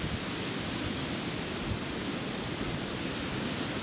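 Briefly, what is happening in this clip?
Pacific Ocean surf breaking and washing up a sandy beach: a steady rushing wash of waves.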